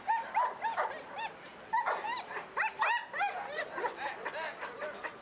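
Dogs barking and yipping over and over, short high barks several a second at different pitches, overlapping.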